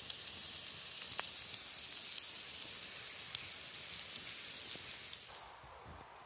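Halved baby potatoes frying in a pan, sizzling with many fine crackles and pops. The sizzling stops about five and a half seconds in, leaving faint outdoor quiet.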